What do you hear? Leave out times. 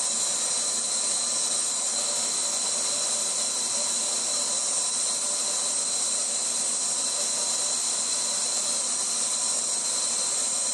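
GCC LaserPro Spirit GX CO2 laser engraver running as it engraves line work into a wooden plate: a steady hiss with a constant high whine.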